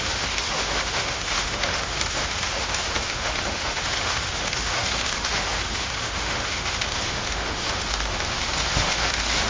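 Steady rain falling on a rooftop garden's plants and pots, individual drops ticking among the even hiss, with a steady low rumble underneath.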